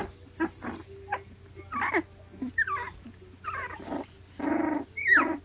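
Three-week-old Labradoodle puppies playing with each other, making small growls, squeaky whines and yips. The loudest are a few sharp, high yelps that fall in pitch near the end.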